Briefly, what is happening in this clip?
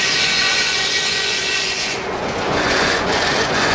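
Steam-powered sawmill running.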